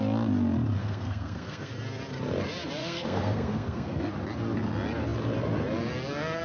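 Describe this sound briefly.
Dirt bike engines revving as motocross bikes race past on a dirt track, their pitch rising and falling.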